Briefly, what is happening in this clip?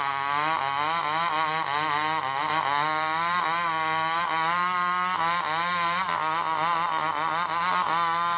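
Two-stroke chainsaw cutting branches off a felled log, its engine pitch wavering up and down as it works.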